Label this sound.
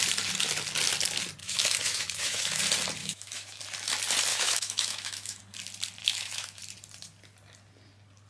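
paper wrapper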